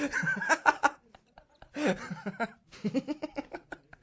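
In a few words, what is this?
laughter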